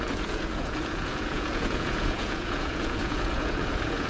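Steady wind rumble on the microphone of a camera riding along on a bicycle, with no distinct events.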